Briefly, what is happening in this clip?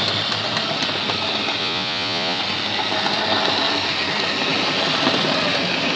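Hornby model train running on the layout's track: a steady whirr of motor and wheels on the rails.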